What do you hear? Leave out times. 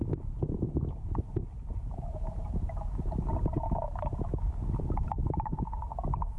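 River current heard underwater: a steady, muffled low rumble with gurgling and scattered small clicks and knocks.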